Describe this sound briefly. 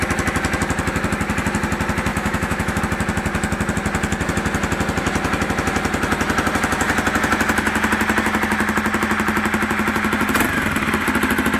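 Honda CBR300R single-cylinder four-stroke engine, swapped into a CRF250 Rally, idling steadily through a GPR aftermarket silencer on a test run.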